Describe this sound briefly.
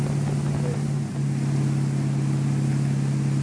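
Tow boat's engine running steadily at towing speed, its note holding one pitch.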